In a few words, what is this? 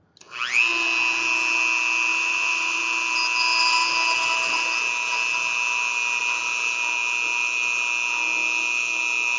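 rotary tool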